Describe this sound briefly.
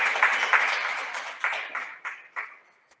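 A small group applauding.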